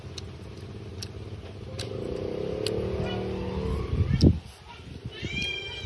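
A motor vehicle's engine, building up and loudest about four seconds in, then dropping away. Near the end comes a short run of high, repeated animal calls.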